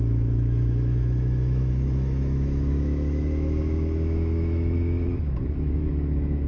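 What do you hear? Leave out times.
Sport motorcycle engine heard from a helmet chin-mounted camera while riding, mixed with wind noise on the microphone.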